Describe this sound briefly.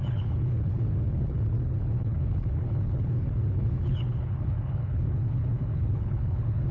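A loud, steady low rumble on an outdoor microphone, with a few short, high chirps coming through it.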